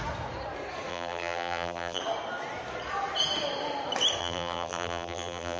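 Badminton play in a large echoing gym: sneakers squeak on the hardwood floor several times, and rackets pop against shuttlecocks across the courts, the sharpest hit about four seconds in, over steady players' chatter.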